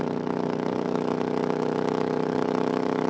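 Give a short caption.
Triumph Bonneville Scrambler 900's 900cc parallel-twin engine with an aftermarket "VW pipes" exhaust, running at low, fairly steady revs.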